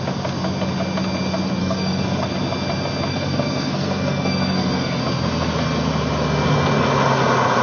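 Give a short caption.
An engine running steadily, its low pitch shifting a few times, over a background of noise.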